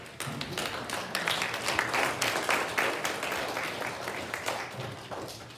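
Congregation applauding, a dense patter of many hands clapping that swells in the first seconds and dies away toward the end.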